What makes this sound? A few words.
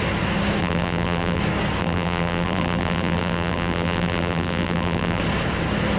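sawmill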